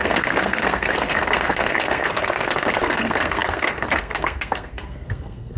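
Audience applauding with a crowd's dense clapping, which dies away about five seconds in.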